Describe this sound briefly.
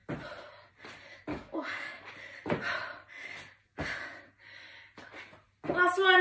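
Person exercising hard.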